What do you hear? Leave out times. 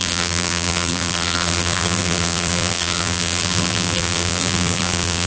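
Parathas frying in oil on a large flat metal griddle, a steady sizzle throughout. A metal spatula clicks and scrapes against the griddle plate as the cook turns and presses the breads.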